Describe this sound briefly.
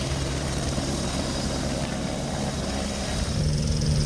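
Airbus Helicopters AS355 Ecureuil 2 TwinStar twin-turbine helicopter hovering close by.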